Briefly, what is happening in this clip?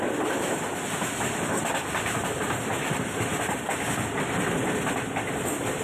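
Passenger train coach running steadily along the track, heard from inside: a continuous rumble and rush of the moving carriage with the clickety-clack of wheels over the rails.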